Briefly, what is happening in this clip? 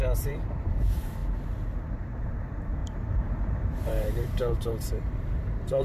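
Steady low rumble of road and tyre noise inside a moving car's cabin.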